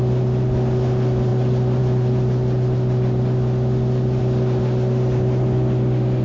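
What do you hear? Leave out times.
Outboard motor of a small aluminium boat running at a steady cruising speed, a constant engine hum over the rush of water and wind.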